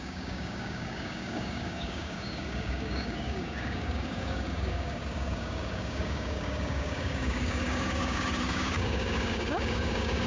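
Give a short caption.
A Hero scooter's small engine running as it is ridden around a course, its pitch rising and falling with the throttle.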